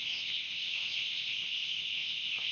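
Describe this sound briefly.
Hundreds of young broiler chicks peeping all at once: a dense, steady, high-pitched chorus of short cheeps.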